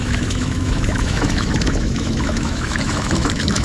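Water sloshing and lapping against the hull of a drifting fishing boat, with small splashes and a faint steady hum underneath. Wind rumbles on the microphone.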